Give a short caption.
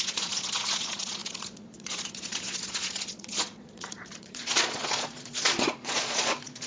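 Crinkly packaging being handled and crumpled.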